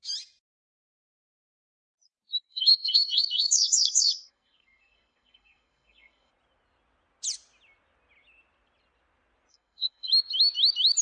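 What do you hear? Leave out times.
Double-collared seedeater (coleiro) singing.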